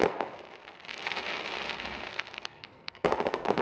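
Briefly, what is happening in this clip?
Aerial fireworks bursting overhead.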